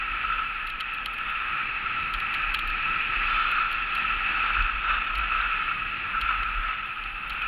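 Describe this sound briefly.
Skis gliding and scraping over groomed, packed snow in a continuous downhill run, a steady rushing hiss with wind passing the camera.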